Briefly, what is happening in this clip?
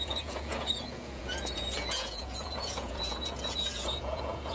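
Heavy crawler earthmover working, its diesel engine rumbling steadily under a high metallic squeal and clanking from the steel tracks.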